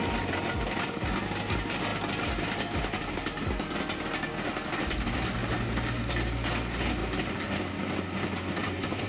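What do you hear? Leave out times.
Diesel locomotive hauling passenger coaches, its engine running under the rattle and clatter of wheels over the rails.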